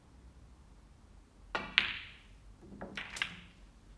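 Snooker shot: the cue tip strikes the cue ball, then the cue ball hits the red with a sharp click, the loudest sound. About a second later come several lighter knocks and a dull thud as the potted red drops into the pocket and the cue ball comes off the cushion.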